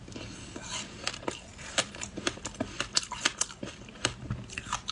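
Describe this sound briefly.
Flavoured ice, including a passion-fruit ice heart, being bitten and chewed close to the microphone: rapid crunching and cracking that keeps going with brief gaps between bites.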